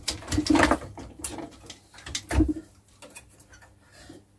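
Clicks and light knocks of hands working wires, connectors and plastic parts inside an opened CRT monitor chassis, with a few brief low hums in between.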